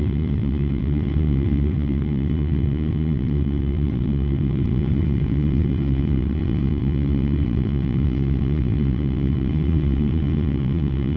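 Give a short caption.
Steady cabin noise inside an airliner in flight: a dense, even low rumble of rushing air and engines, with a few faint steady whining tones above it.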